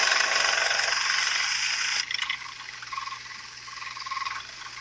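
Mini 1x30 belt sander running with a leather strop belt, a knife edge held against it for polishing. The loud running noise drops off sharply about two seconds in, leaving a much fainter whirr.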